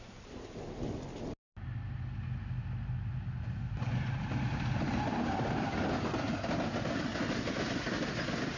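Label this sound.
train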